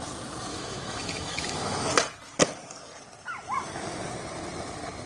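Skateboard wheels rolling on asphalt, then two sharp clacks of the board about half a second apart, then rolling again.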